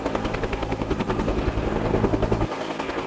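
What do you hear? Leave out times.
Bell 205A-1 (Huey) helicopter with its two-bladed main rotor and Lycoming T53 turboshaft, flying low overhead on a longline.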